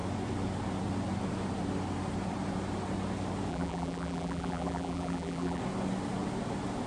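Steady hum and hiss of a stopped Hankyu 8300-series electric train standing at an underground platform, its onboard equipment running, with a low drone that fades in and out.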